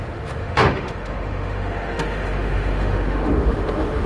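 A single sharp bang from a van's rear tailgate being handled, about half a second in, over a steady low rumble.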